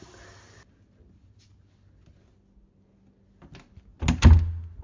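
A hiss of running tap water cuts off sharply about a second in. After a quiet stretch, a few loud knocks and thumps on a bathroom door come near the end.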